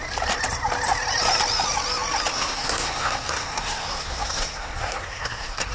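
Electric motor and gearbox of an MN82 Pro 1/12-scale RC Land Cruiser whining as it crawls over dirt and broken brick, the pitch wavering with the throttle, with a few sharp clicks.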